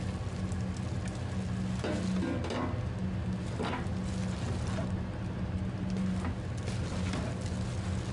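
Gloved hand tossing and scooping chili-seasoned julienned radish in a large metal pan, a steady wet rustling. There are a few sharp knocks of metal about two to four seconds in, over a low steady hum.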